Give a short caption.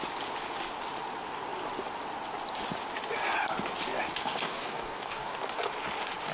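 Scattered light clicks and knocks of climbing gear and boots against a tree as a saddle hunter comes down his rope, over a faint steady outdoor background.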